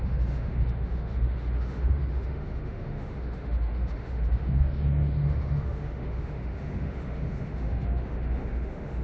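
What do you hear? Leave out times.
Steady low rumble of city traffic.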